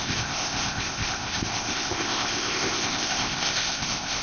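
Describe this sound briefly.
Diced chicken sizzling and spitting in a frying pan over a small wood-burning stove.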